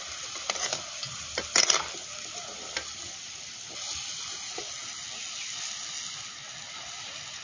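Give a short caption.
Kokis batter deep-frying in a metal pan of hot oil over a wood fire, a steady sizzle throughout. A few sharp taps and clicks break through it.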